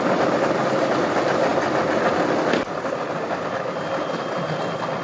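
Boat engines idling steadily at a dock. About three seconds in, the sound drops abruptly to a quieter idle, with an outboard motor running and churning water at its propeller.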